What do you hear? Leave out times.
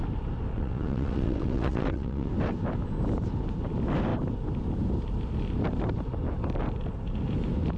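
Loud, steady wind buffeting on the microphone of a camera carried on a moving bicycle: a heavy low rumble with frequent brief crackles.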